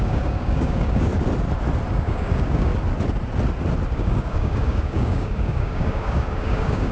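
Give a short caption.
Steady wind noise rushing over the microphone of a BMW F800 GS Adventure motorcycle cruising at road speed, with its parallel-twin engine running faintly underneath.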